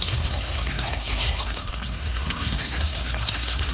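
Water pouring steadily from a plastic jug into an aluminium pressure cooker onto beans, meat and vegetables, filling it to just above the level of the beans for cooking.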